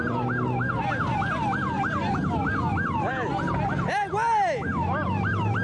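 Police car siren in fast yelp mode, its pitch sweeping over and over about three times a second, with a few slower rising-and-falling tones from another siren or horn about three to four seconds in. Idling engines hum underneath.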